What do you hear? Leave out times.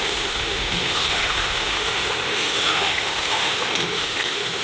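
Lamb ribs frying in hot rendered fat in a cast-iron kazan.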